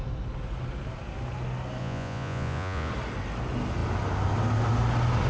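SUV engine and tyres as the vehicle drives up a street and approaches, a steady low hum growing gradually louder.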